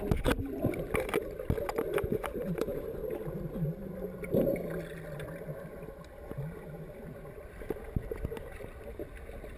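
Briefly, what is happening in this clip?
Muffled underwater sound from a camera under water among swimmers in a pool: low rushing water and bubbling.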